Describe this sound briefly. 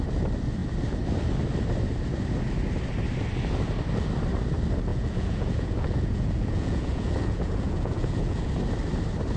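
Steady low rumble of a vehicle driving at road speed, heard from the vehicle itself: engine and tyre noise on a wet road, with some wind noise and a faint steady high whine.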